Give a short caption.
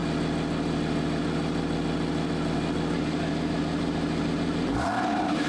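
Porsche 981 Cayman S flat-six on its stock exhaust, idling steadily.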